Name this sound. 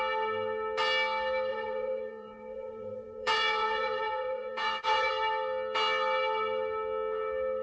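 church bell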